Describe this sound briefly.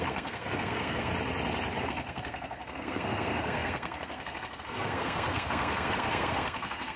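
Homemade mini tractor's small engine running under load with a rapid, hard chugging, its loudness dipping and swelling repeatedly as it works through the grass.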